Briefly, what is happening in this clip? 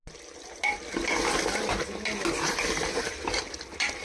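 Mutton curry being stirred in a cooking pot, the spoon knocking against the pot at irregular intervals over a steady sizzle.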